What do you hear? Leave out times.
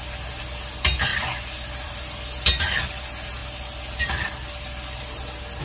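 Sweet potato chip pieces deep-frying in hot oil in a wok, with a steady sizzle.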